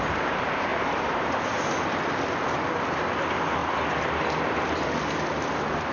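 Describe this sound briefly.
Steady noise of heavy road traffic, cars passing on a busy multi-lane avenue.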